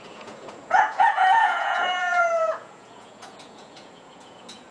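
A rooster crowing once, a single call of about two seconds that starts about a second in and drops off at the end.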